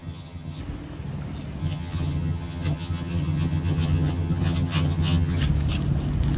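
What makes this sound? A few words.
knife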